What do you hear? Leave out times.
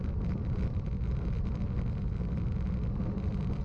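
Steady rush of wind and road rumble heard while travelling along the road, with wind buffeting the microphone; a dense low rumble with no clear changes.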